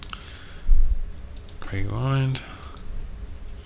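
Computer mouse clicking a few times, picked up close on a desk microphone over a steady low electrical hum. A low thump about half a second in is the loudest sound.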